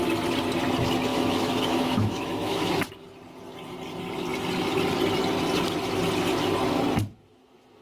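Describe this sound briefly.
Tap water running into a washbasin in a small train washroom, a steady rush with a faint hum beneath it and several sharp clicks.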